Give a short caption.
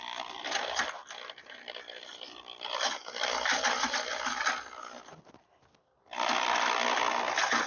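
Corded drill spinning a mixing paddle through a small batch of concrete in a plastic bucket, the gritty mix churning.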